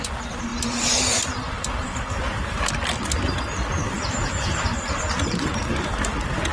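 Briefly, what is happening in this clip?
Wind rushing over a handlebar-mounted phone's microphone, mixed with the tyre roll of a mountain bike on a tarmac path. A few short hissing puffs stand out, and faint bird chirps come through now and then.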